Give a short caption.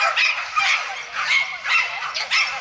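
Excited terriers yelping and barking in rapid, overlapping high-pitched calls without a break. These are racing dogs worked up at the starting box before a lure race.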